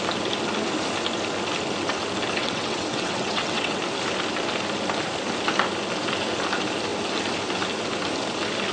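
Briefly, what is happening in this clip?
Breaded squid rings deep-frying in hot oil in a pan: a steady sizzle with fine crackling, the coating crisping to golden.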